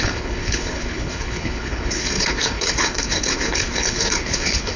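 Scissors cutting paper: a run of faint, quick snips that starts about two seconds in.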